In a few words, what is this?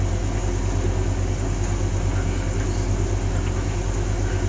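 tumble dryer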